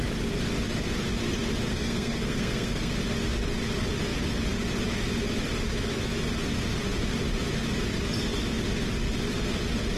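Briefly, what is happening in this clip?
Electric fan running steadily: an even whoosh of air with a low hum.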